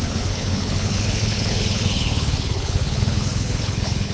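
A vehicle engine running steadily close by: a low, even, pulsing sound.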